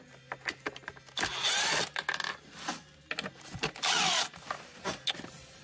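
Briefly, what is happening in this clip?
Cordless drill/driver spinning a T25 Torx bit to back screws out of a plastic snowmobile intake box. It runs in three short whirring bursts with small clicks of the bit and screws in between.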